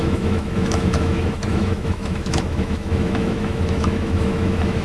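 Scattered computer keyboard keystrokes and mouse clicks over a steady low room hum.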